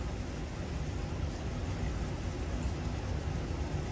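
Aquarium sponge filter running on its air supply: a steady low rumble with a soft hiss over it.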